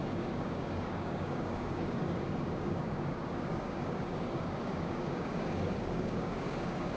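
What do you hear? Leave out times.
Steady road noise inside a moving car's cabin: tyres on asphalt and the engine at an easy cruise.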